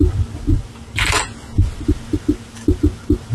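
Computer keyboard and mouse being worked: about a dozen soft, irregular taps, with one sharper click about a second in.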